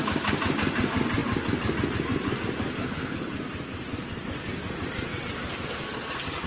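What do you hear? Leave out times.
An engine running steadily, its fast, even firing pulses underlying everything.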